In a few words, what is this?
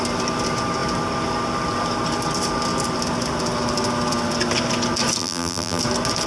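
pool pump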